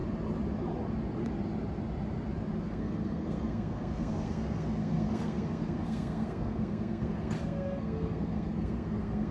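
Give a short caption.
R188 subway train on the 7 line running with a steady hum.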